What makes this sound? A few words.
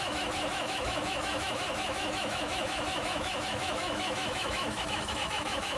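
engine starter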